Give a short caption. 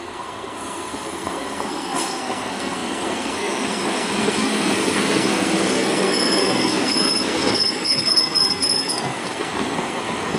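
EMU local train approaching and passing at speed: the running noise of its wheels on the rails grows steadily louder.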